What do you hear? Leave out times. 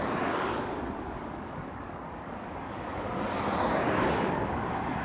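Four-engine Airbus A340 jet airliner on landing approach passing low overhead.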